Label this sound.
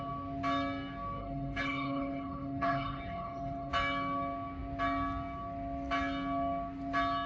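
church bell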